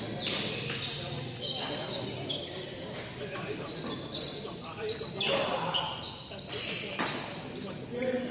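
Badminton rackets hitting a shuttlecock several times, sharp irregular hits about a second apart with the loudest past the middle, echoing in a large sports hall.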